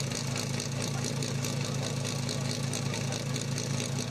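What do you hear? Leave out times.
Engine idling steadily with an even, fast beat.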